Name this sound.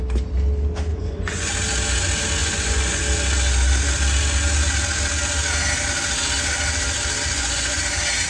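angle grinder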